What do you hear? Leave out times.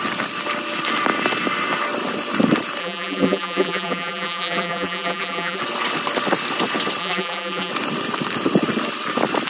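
Fine 1500-grit sandpaper rubbed by hand in circles around a metal brake caliper piston, polishing off rust and haze: a steady soft scratchy hiss with a few sharp ticks scattered through it.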